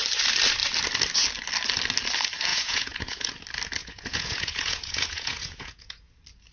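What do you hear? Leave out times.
Crinkling plastic packaging of Werther's Original sweets, the bag and a sweet's wrapper handled and worked open with many small crackles.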